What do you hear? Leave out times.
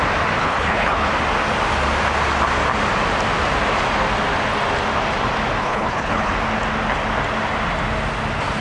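Steady road traffic noise: a continuous wash of passing cars and other vehicles, with a low rumble under it.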